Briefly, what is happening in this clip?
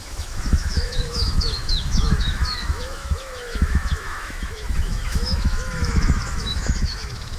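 Crows cawing again and again over small songbirds singing high and fast.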